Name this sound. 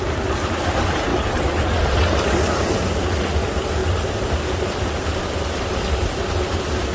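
stream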